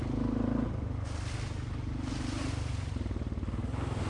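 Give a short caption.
Off-road vehicle engine running steadily with a low rumble.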